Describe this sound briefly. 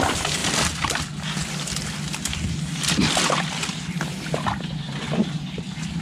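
Hands digging and groping through wet swamp mud and water for kambong-kambong snails, with irregular squelches and sloshes.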